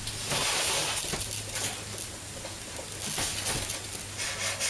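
Snap-off utility knife blade cutting through stiff EPS foam with scratchy, rasping strokes. One stretch comes about half a second in and lasts about a second, and another comes around three seconds in.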